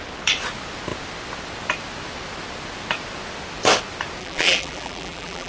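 Flintknapping on a piece of Rainy Buttes stone: a few light, sharp ticks of tool on stone, then two louder sharp strikes less than a second apart about three and a half seconds in.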